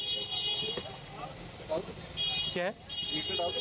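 A high, steady horn tone sounds three times: about a second long at the start, a short blast, then about another second near the end. A steady low rumble of street traffic runs beneath it.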